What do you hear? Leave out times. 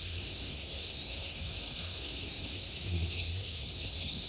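Steady high-pitched chirring of insects, a constant hiss-like drone, over a faint low rumble.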